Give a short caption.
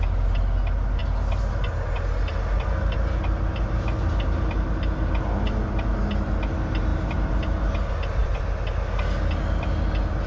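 Volvo semi truck's diesel engine running at low speed as the truck maneuvers slowly, heard from inside the cab as a steady low rumble. A fast, regular light ticking runs over it.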